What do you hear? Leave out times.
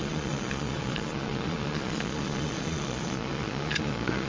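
Steady low hum of an idling vehicle engine.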